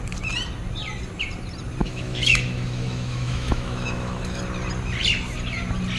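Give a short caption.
Birds chirping: many short calls.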